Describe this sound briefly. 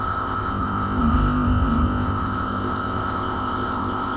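Semi-trailer truck's diesel engine running while driving, a steady hum with tyre and wind noise.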